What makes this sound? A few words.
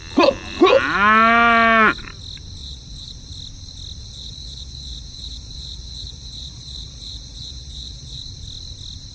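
cow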